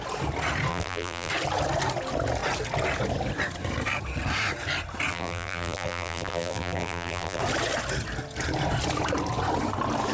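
Short-nosed bulldog-type dogs breathing hard in a tub of water, with water sloshing and trickling as they and a man move about in it.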